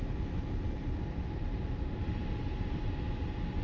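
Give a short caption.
Steady cabin noise of a jet airliner: a low rumble of engines and airflow with a thin steady whine over it, heard from a window seat on the approach to landing.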